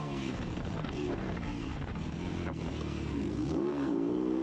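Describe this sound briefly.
Yamaha YZ250F's four-stroke single-cylinder engine, heard from on the bike while it is ridden hard.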